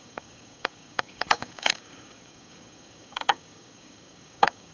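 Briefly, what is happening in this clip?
About a dozen sharp clicks and snaps at irregular intervals.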